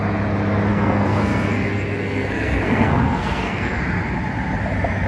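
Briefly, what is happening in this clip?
Road traffic: motor vehicles passing one after another.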